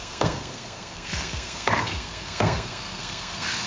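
Food sizzling in a frying pan while a spatula stirs it, knocking sharply against the pan a few times.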